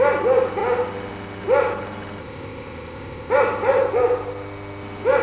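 A dog barking, eight short barks in quick runs of three, one, three and one, over a steady low hum.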